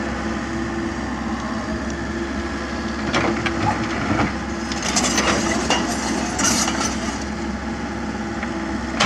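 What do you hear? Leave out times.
Komatsu PC78US mini excavator's diesel engine running steadily while the bucket digs a trench, with repeated scraping, crunching and sharp knocks of the bucket against soil and stones.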